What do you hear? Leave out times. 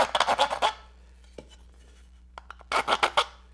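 Hand abrading the narrow slots of an epoxy-coated wooden kayak backrest.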